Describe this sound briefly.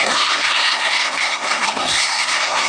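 Electric motor and geartrain of a converted Radio Shack Off Roader RC crawler running under throttle, its whine wavering in pitch, with a string of sharp clicks and clatter.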